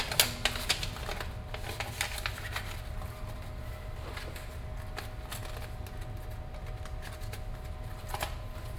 Japan, Tokyo, Shibuya, Jingumae, ６丁目 - cash machine
recorded with tascam dr-100 and binaural okm
Shibuya, Jingumae, ６丁目３０−１, 9 September 2011